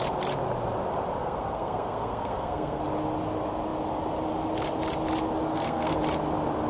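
DSLR shutter firing: two clicks under half a second in, then two quick bursts of three about four and a half and five and a half seconds in, over a steady low rumble.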